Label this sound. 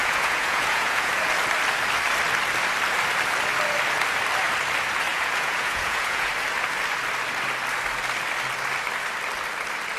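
audience applause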